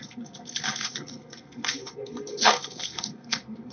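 Stiff chromium football trading cards being flipped through by hand: quick, irregular rustles and flicks of card sliding against card, the loudest a little past the middle.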